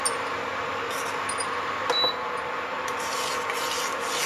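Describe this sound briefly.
A metal ladle stirring cooking milk in a stainless steel pot, rubbing and scraping against the pot's sides and bottom, over a steady faint hum.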